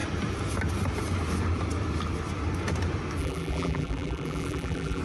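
Plastic cabin (pollen) filter tray being slid back into its housing under the dashboard: a few light clicks and knocks of plastic against plastic over a steady low hum.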